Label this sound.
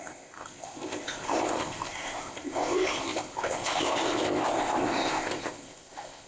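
water splashing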